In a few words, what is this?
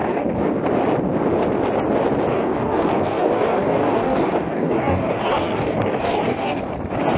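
wind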